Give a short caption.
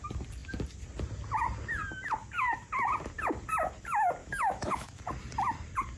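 Young cockapoo puppies squeaking and whimpering.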